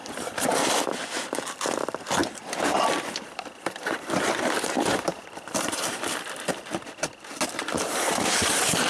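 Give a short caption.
Cardboard shipping box being cut with a pocket knife and pulled open by hand.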